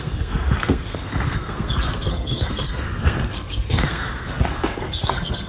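Small songbird singing short phrases of high notes, repeated every second or two, with occasional soft footsteps and faint low wind rumble underneath.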